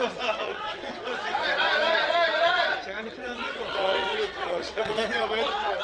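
Several men's voices shouting and calling at once, overlapping: footballers on the pitch during play.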